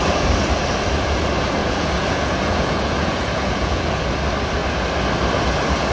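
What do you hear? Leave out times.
Steady wash of sea surf breaking and foaming over black volcanic rocks, with wind buffeting the microphone as a low rumble underneath.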